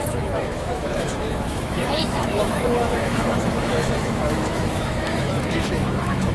Horse Guards Parade and Whitehall
Walking from Horse Guards Road across Horse Guards Parade, through Horse Guards (the archway) and onto Whitehall, then standing between two mounted cavalry troopers of The Queen's Life Guard. Recorded on a Zoom H2n.